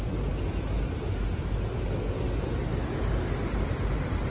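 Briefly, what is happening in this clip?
Steady rush of flowing river water, with a few faint high chirps now and then.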